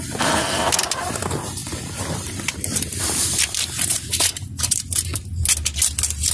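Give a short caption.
Clear plastic wrapping being torn and crumpled off a toy's round plastic case.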